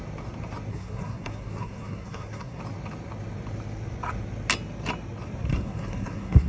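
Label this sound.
socket wrench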